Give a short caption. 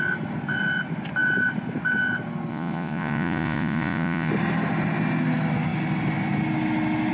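Komatsu WA500-6 wheel loader's six-cylinder diesel engine running, its pitch rising and falling as the machine manoeuvres.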